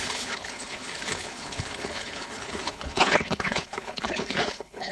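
Footsteps running on pavement beside a rolling child's bicycle, then a clatter of knocks about three seconds in as the bike tips over and falls onto the pavement with its rider.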